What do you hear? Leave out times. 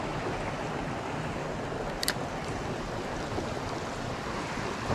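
Steady rush of a shallow mountain trout stream running over rocks.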